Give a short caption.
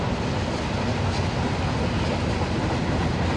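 Mixed freight train of tank cars, gondolas and boxcars rolling steadily past, steel wheels running over the rails in a continuous loud rumble.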